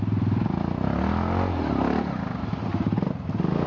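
ATV engine running under throttle as the quad climbs a steep, muddy slope, its note rising and falling.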